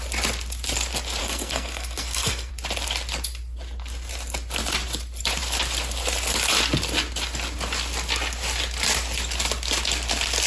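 Thin plastic wrapping crinkling and rustling as a packet of crystals is unwrapped by hand, in a continuous irregular run of crackles.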